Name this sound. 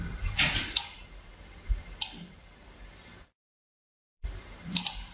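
computer mouse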